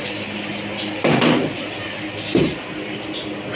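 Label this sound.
knocks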